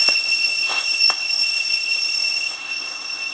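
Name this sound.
insects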